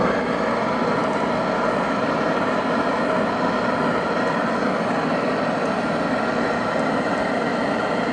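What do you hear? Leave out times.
Uniweld HT44 hand torch running on MAP/propylene gas.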